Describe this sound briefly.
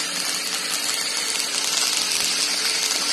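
Small electric motors of toy tractors whining steadily under load as their wheels spin and churn through muddy water in a tug-of-war.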